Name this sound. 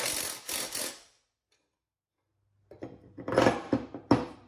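cordless drill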